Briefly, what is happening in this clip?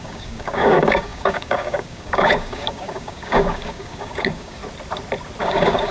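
Water splashing and rushing against the hulls of a kayak catamaran under sail.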